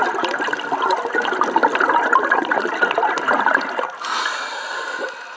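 Scuba diver exhaling through a regulator: a long burst of bubbling and gurgling lasting about four and a half seconds, followed near the end by the steady hiss of the next inhalation through the demand valve.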